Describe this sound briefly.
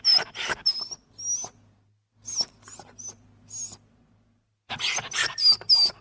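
Dog whimpering: rapid runs of short, very high-pitched squeaks.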